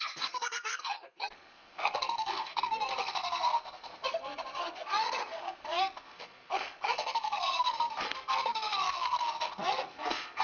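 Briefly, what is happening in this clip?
Babies laughing hard in repeated bursts.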